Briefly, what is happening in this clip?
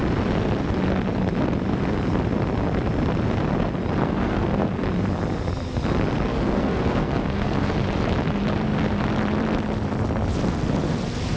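3DR Solo quadcopter's motors and propellers running with a steady low drone, mixed with heavy wind rush on the microphone of the camera it carries.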